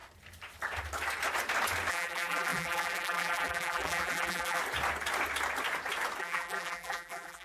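An audience of mourners applauding, rising about a second in and dying away near the end. One sharp, louder crack stands out about halfway through.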